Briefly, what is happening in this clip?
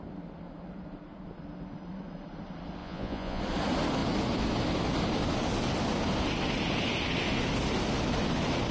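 N700A Shinkansen passing through the station at high speed, a rush of air and wheels on rail that grows as it approaches.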